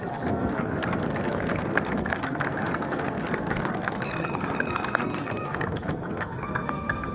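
Crowd in stadium stands clapping steadily for an announced award winner, with a few held calls or shouts about four seconds in and again near the end.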